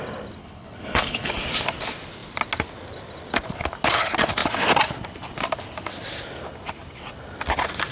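Scattered clicks, light knocks and rustling as a small engine's new camshaft and other parts are handled, in irregular bursts with quiet gaps between.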